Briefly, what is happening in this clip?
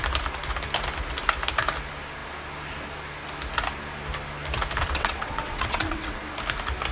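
Typing on a computer keyboard: clusters of quick keystrokes with short pauses between them, over a low steady hum.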